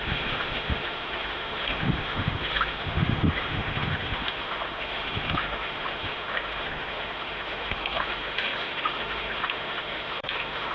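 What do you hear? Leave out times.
Stream water running and trickling steadily over stones.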